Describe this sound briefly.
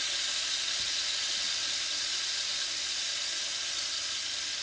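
Chicken pieces sizzling steadily in hot oil in a cast iron skillet as they brown.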